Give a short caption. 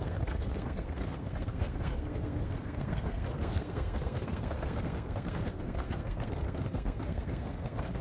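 Jet boat running at speed up a shallow river, its engine and water jet drowned in heavy wind buffeting on the microphone. Loud and steady throughout.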